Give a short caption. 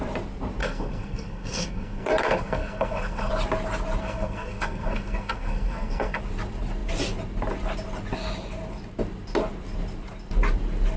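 Spatula stirring a thickening flour-and-milk sauce in a pan.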